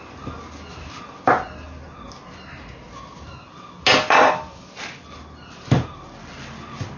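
A kitchen knife cutting through firm, chilled scone dough and knocking on the tabletop: single sharp knocks about two seconds apart, with the loudest a quick double knock in the middle.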